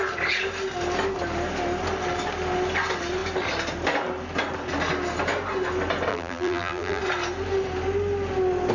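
A machine running with a steady, slightly wavering hum, mixed with continual crunching and clicking; it starts abruptly and cuts off suddenly near the end.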